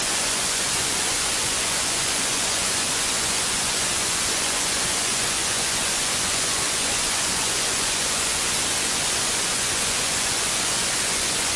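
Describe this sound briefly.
Steady, even hiss of static that never changes, loudest in the treble, with no other sound in it.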